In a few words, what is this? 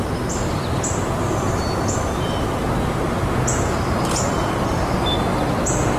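bird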